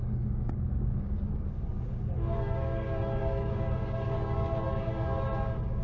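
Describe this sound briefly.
Diesel locomotive air horn sounding a series of separate blasts for a grade crossing.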